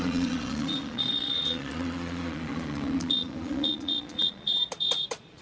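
A metal spoon clinking against a stainless-steel bowl six or seven times in the second half while tossing chopped vegetables, each strike ringing briefly in a high tone. Before that, a steady engine hum from street traffic.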